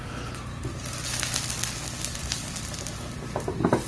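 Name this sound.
frying pan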